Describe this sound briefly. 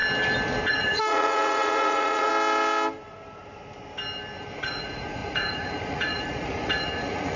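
Diesel freight locomotives rolling slowly past at close range, wheels clicking regularly over rail joints with a high steady squeal.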